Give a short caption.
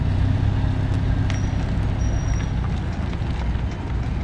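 2009 Toyota Tacoma pickup driving at low speed across a paved lot.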